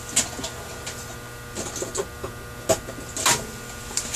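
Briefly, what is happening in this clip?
Scattered small clicks and taps of small metal carburetor parts and hand tools being handled.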